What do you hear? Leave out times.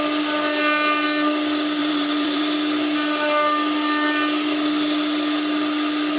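CNC router spindle carving a solid-wood door panel: a steady whine from the spindle with the hiss of the bit cutting wood.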